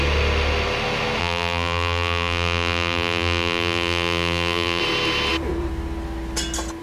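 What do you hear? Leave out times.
Dense, distorted noise with steady droning tones over a heavy low rumble.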